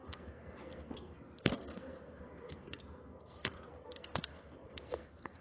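Scattered sharp knocks and scuffs of someone climbing a ladder, the loudest about two seconds in, over a low rumble.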